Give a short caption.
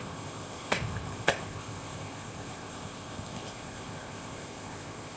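Gas brazing torch flame hissing steadily against a compressor's copper tube during brazing.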